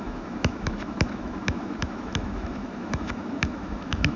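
Stylus tip tapping on a tablet's glass screen while handwriting: light, sharp clicks at irregular spacing, a few a second, over a faint steady background hum.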